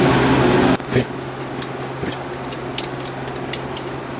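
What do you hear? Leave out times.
Light metallic clicks and taps, a handful of them spread out, from a thin metal rod working against stuck tappets in the bores of a Triumph TR4 engine block as the tappets refuse to come out.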